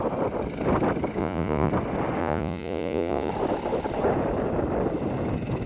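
Go-kart's small engine running as the kart spins donuts through wet salt-lake mud, its loudness rising and falling slightly as it circles.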